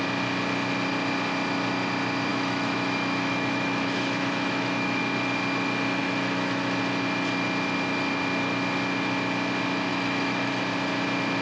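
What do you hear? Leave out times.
Sawmill's stationary diesel power unit running at a steady speed, with a steady high whine above the engine note.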